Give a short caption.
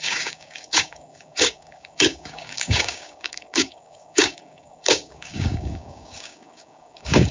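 Glossy slime being squeezed, folded and stretched by hand, giving a string of sharp wet pops and clicks as air trapped in the slime bursts.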